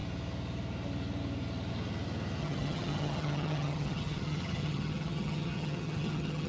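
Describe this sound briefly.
VW Kombi's engine running steadily under way, with road and wind noise, partly heard with the camera held out of the side window.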